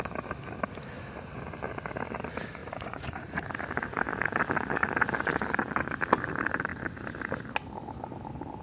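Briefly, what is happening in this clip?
Stainless moka pot on a butane camping stove sputtering and gurgling as the brewed coffee spurts into the upper chamber.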